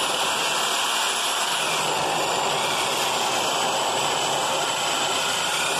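Handheld electric sheet metal shear running steadily as it cuts through thin-gauge sheet steel.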